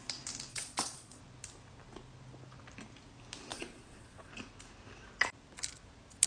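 Close-miked eating sounds from biting and chewing soft frosted cookies: quiet, with scattered small crunches and wet mouth clicks, and a few sharper clicks in the second half.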